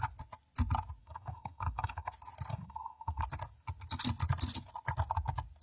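Computer keyboard typing: a quick, irregular run of keystrokes with a short pause a little past halfway.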